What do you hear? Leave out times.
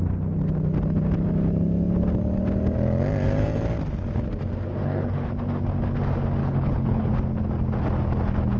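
Yamaha MT-07's parallel-twin engine breathing through a Mivv Delta Race aftermarket exhaust, heard on board while riding. The engine note rises and falls in pitch several times as the bike accelerates and slows, over wind rush.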